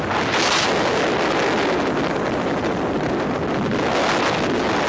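Loud, steady wind buffeting the phone's microphone, a dense roaring rush with no clear pitch.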